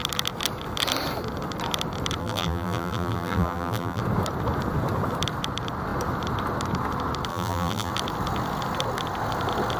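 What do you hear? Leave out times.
City road traffic heard from the moving camera in the lane.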